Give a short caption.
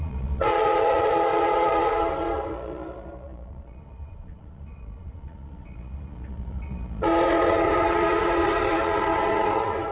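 Diesel passenger locomotive sounding its multi-note air horn for a grade crossing.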